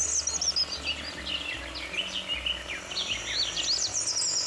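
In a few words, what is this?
cow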